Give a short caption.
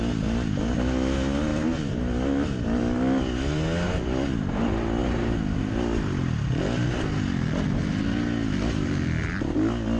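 KTM 250 SX-F motocross bike's single-cylinder four-stroke engine revving hard and backing off over and over as it is raced around a dirt track, the pitch climbing and dropping with each burst of throttle. A few sharp knocks from the bike over the bumps.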